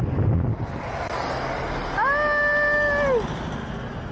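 Wind rushing over an action-camera microphone on a moving road bike, easing after about a second as the bike slows. About two seconds in, one loud held tone lasting about a second, rising slightly at the start and sliding down at the end.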